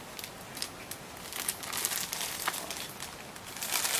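Crinkling and rustling from hands working on antenna wiring, with scattered small clicks; it grows busier about one and a half seconds in.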